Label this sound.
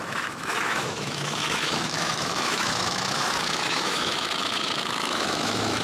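skateboard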